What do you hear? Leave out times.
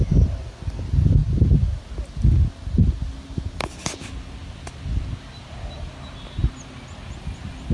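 Wind buffeting a phone's microphone outdoors.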